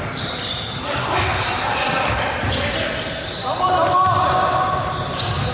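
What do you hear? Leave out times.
Indoor basketball game: a basketball bouncing on the court in repeated knocks, with players' voices calling out now and then, echoing in the hall.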